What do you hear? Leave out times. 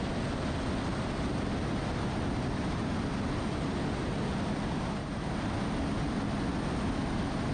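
Airbus AS350 B3e Esquilo helicopter, with its single Arriel 2D turboshaft, running steadily: a constant rotor and engine noise with a thin high whine held over it.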